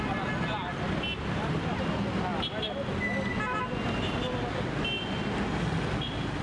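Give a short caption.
Busy street traffic running steadily.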